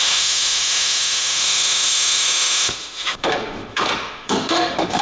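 Handheld plasma cutter cutting through sheet-steel firewall: a loud, steady hiss for about three seconds that cuts off suddenly. It is followed by a run of short, sharp knocks on the metal.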